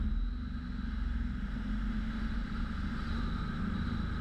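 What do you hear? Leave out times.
Bautek Skycruiser microlight trike in cruise flight: its pusher-propeller engine runs steadily at an even setting, mixed with wind rushing over the wing-mounted camera.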